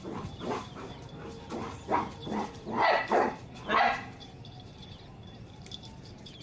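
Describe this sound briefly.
A puppy barking.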